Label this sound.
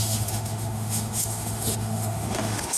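hose clamp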